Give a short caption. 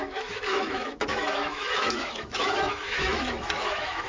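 A metal slotted spoon scraping and tapping fried herbs out of a frying pan into a pot, with a run of rising-and-falling squeals and sharp clicks.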